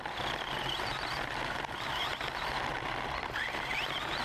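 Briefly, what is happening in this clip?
Onboard sound of a Team Associated RC short course buggy driving on a dirt track: a motor and gear whine that rises and falls with the throttle over constant rattling and tyre noise, broken by frequent sharp knocks from bumps and landings. Heard from a camera inside the car's body, close and loud.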